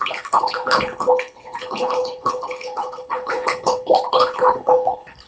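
Water running and splashing, with a steady faint hum beneath it; it stops abruptly near the end.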